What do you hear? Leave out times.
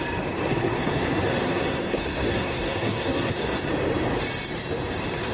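Freight train of tank cars and covered hoppers rolling past close by. The wheels rumble over the rails while the flanges squeal on the curve in thin, high, ringing tones.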